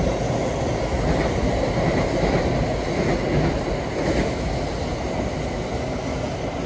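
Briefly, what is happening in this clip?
Electric local train pulling out of a station.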